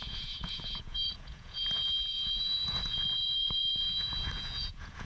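Fly reel's click-and-pawl ratchet buzzing at a high, steady pitch as the spool spins while a hooked salmon is played: one burst that stops about a second in, a short blip, then a run of about three seconds that cuts off near the end. Low wind rumble and handling knocks underneath.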